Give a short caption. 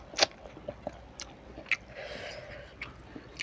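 Close-up mouth sounds of a person eating rice and curry by hand.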